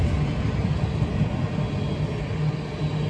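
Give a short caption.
Freight train's empty steel-hauling bulkhead flatcars rolling past: a steady rumble of steel wheels on rail with a constant low drone.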